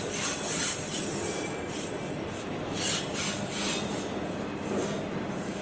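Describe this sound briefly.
Freight train's autorack cars rolling past: a steady rumble of steel wheels on the rails.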